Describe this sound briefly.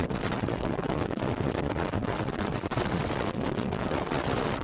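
Tropical-storm winds buffeting the microphone in a loud, continuous, gusty rumble.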